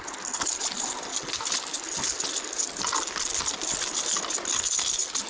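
A hooked white bass being landed on a rattling lipless crankbait: quick, irregular clicks and rattles from the thrashing fish, the lure and the baitcasting reel, over a steady hiss.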